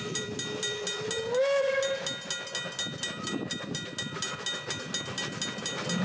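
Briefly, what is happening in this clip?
Steam locomotives working past with a train.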